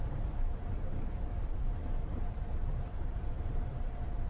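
Seibu 8500 series rubber-tyred automated guideway train running along its guideway, heard from inside the cab: a steady low rumble with a steady whine over it.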